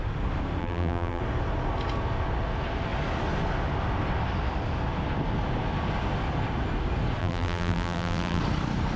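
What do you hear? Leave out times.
Steady motorcycle engine and road rumble in city traffic, with other vehicles around.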